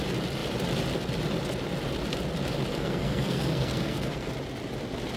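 Heavy rain beating steadily on the car's roof and windshield, heard from inside the car, over the low steady rumble of the car driving.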